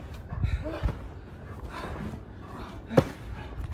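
Two wrestlers grappling against a trampoline's edge: low thuds and a few short yelping cries, then a single sharp smack a little over three seconds in.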